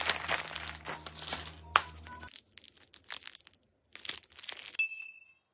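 Plastic packaging crinkling and rustling, with scattered clicks and taps, and a short high tone near the end.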